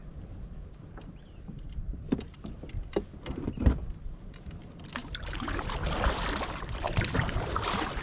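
Wind rumbling on the microphone, a few sharp knocks against the kayak between about two and four seconds in, then about three seconds of loud water splashing.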